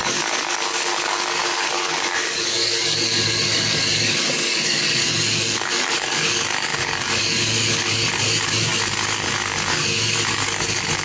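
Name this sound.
rotary tool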